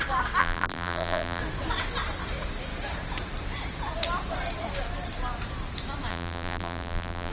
東豐公園, Da'an District, Taipei City - in the Park
Bird calls, Traffic noise, Very hot weather
Da’an District, Taipei City, Taiwan, 27 June 2015